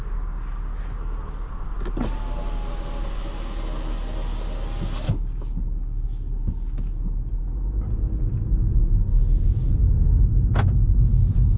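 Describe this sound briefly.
Cabin sound of a 2024 Volkswagen Golf's 1.5 TSI four-cylinder petrol engine and tyres as the car drives off at low speed.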